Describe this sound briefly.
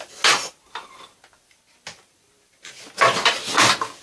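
Clattering knocks of a Dyson DC41 vacuum cleaner's plastic parts being handled and pulled apart during dismantling.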